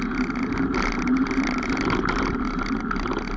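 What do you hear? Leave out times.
Mountain bike being ridden along a trail: a steady rushing noise with many small clicks and rattles over it throughout.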